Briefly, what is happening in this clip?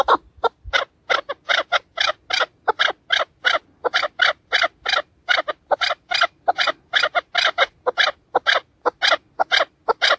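Chukar partridge calling.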